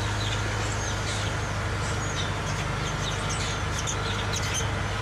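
Felt-tip marker squeaking and scratching on poster board as a line is drawn and letters are written, with a few short strokes about four to five seconds in. Faint high chirps and a steady low hum sit underneath.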